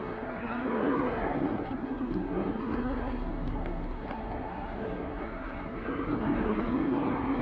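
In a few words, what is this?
road traffic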